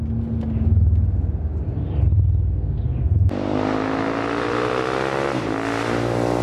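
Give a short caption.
Low, steady engine and road rumble inside a Winnebago Travato camper van driving a winding mountain road.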